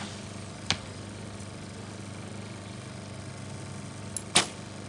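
Recurve bow shot: a sharp snap of the string about four and a half seconds in, over a steady low hum, with a single faint click about a second in.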